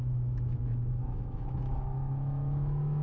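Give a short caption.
Fiat 500's 1.4-litre four-cylinder petrol engine heard from inside the cabin while driving.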